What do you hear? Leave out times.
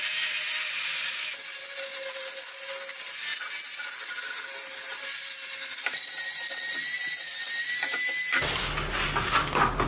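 Angle grinder spinning a brass wire wheel against a log of African blackwood, brushing off loose bark and dirt.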